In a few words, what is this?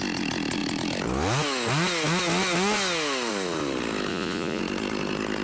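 chainsaw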